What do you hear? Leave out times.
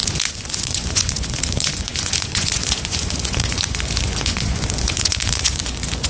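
Prescribed prairie fire burning through dry goldenrod and grasses, crackling with many irregular sharp pops and snaps.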